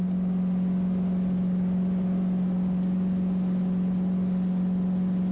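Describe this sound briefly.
Motorboat under way, its engine giving a steady hum over rushing wind and water noise.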